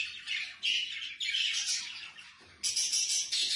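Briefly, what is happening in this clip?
Budgerigars chattering and warbling in long runs of rapid, high chirps, broken by brief pauses.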